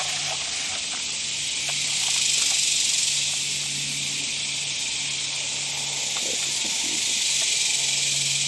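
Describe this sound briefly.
Steady high-pitched hiss of an insect chorus, unbroken throughout.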